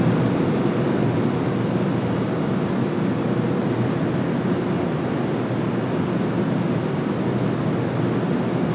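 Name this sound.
background noise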